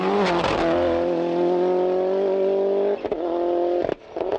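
Toyota Celica GT-Four ST185 rally car's turbocharged 2.0-litre four-cylinder engine held at high revs under full throttle, pitch creeping up. It cuts off about three seconds in as the driver lifts, and a few sharp cracks follow.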